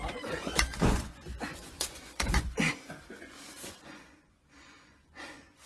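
A crowbar and hammer working a floor-bolted safe loose: a run of heavy metal knocks and clunks through the first three seconds, then quieter.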